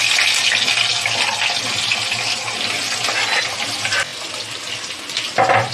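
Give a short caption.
Chopped onions dropped into hot oil in a kadhai, sizzling as they fry.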